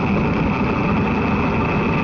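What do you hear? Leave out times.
Steady rush of wind on the microphone of a road bicycle riding at speed, with the tyres humming on asphalt.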